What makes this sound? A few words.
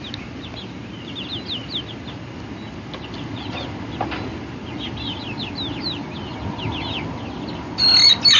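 rooster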